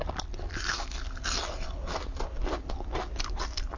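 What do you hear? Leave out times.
Close-miked crunching and chewing of a crispy golden-brown snack: a dense, continuous run of crackly bites and chews.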